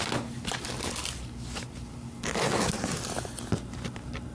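Handling noises: a sharp double knock just after the start, then scattered light clicks, a stretch of plastic crinkling about two and a half seconds in, and one more click shortly after.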